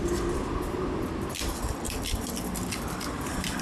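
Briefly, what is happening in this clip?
Light handling noise over a low room hum.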